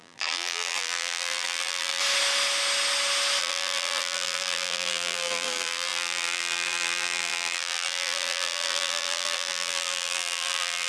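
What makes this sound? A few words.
angle grinder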